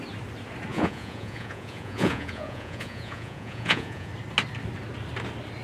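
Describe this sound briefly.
Scattered knocks and clacks, sharpest and loudest late on, as a person moves about and handles things in a bamboo hut, with faint bird chirps behind.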